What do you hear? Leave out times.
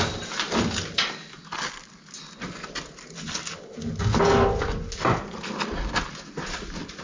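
Stones and crumbling mortar being pulled by gloved hands from an old rubble stone wall.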